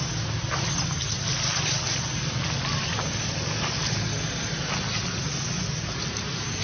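Steady outdoor forest ambience: a continuous high, slightly wavering hiss over a low hum, with a few faint rustles of monkeys moving over dry leaves.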